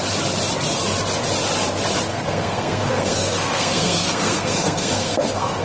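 Filler knife scraping body filler across a car's wheel-arch panel in short rubbing strokes, laying down a thin first coat. The strokes pause briefly about two seconds in, and a single sharp click sounds near the end.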